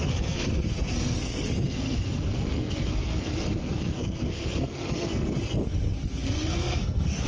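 Radio-controlled off-road truck driving over sand, heard from a camera mounted on it: a steady rush of wind over the microphone and tyres churning sand, with a faint motor whine rising and falling in the second half.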